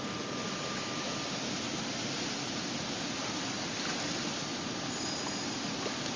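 Steady rushing noise of wind and choppy water breaking along the shore, with no clear pitch or rhythm.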